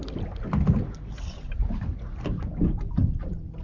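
Small waves lapping and knocking irregularly against the hull of an anchored small boat, over a low wind rumble on the microphone.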